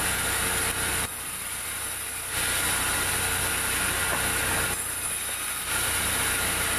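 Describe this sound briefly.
Large sawmill band saw running steadily as timber is fed through the blade.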